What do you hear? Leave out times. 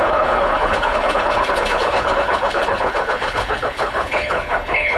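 Model steam locomotive chuffing on a large-scale layout, the chuffs spacing out and slowing as the train slows to a stop.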